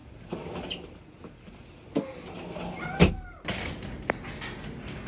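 A door being handled: clicks and knocks, a short squeaky glide just after two and a half seconds in, then a sharp thump, the loudest sound, with small latch-like clicks near the end.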